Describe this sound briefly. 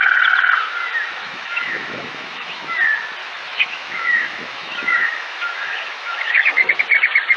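Several wild songbirds chirping and calling over a faint outdoor background.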